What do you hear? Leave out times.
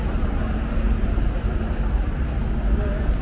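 Busy street traffic.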